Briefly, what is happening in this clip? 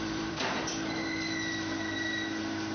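Hydraulic scrap press running with a steady motor-and-pump hum.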